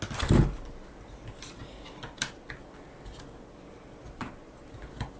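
Hand tools and plastic RC truck parts handled on a workbench: one sharp knock about half a second in, then scattered light clicks and ticks as a hex driver works the screws.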